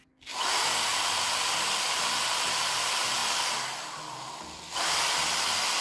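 Electric drill running steadily, a loud whirring hiss with a faint steady whine, used to bore a soft wooden lure body. It starts sharply, eases off about three seconds later and comes back at full strength about a second after that.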